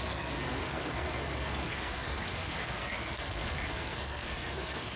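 Steady rushing hiss with a low rumble from BR Standard Class 4 tank locomotive 80136 standing at the water column while taking water, steam drifting off it. A small bird gives a short descending chirp near the end.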